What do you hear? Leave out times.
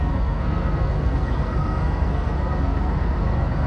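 Liebherr wheeled excavator driving up onto a lowboy trailer.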